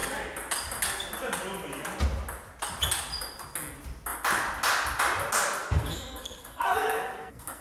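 Table tennis balls clicking repeatedly and irregularly off bats and table tops, with voices in the background. Two low thumps land about two seconds in and near six seconds.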